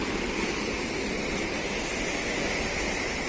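Waterfall's steady rushing sound, heavy falling water with no breaks.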